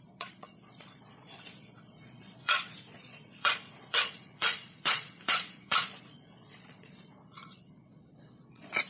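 Claw hammer tapping on a metal part of a dismantled cooling machine: a quick run of about seven sharp metallic strikes roughly half a second apart, then one more near the end.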